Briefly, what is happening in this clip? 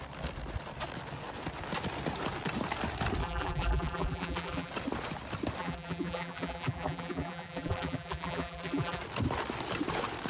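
Hoofbeats of a ridden quarter pony on dirt footing, quick and dense through most of the stretch at a faster gait.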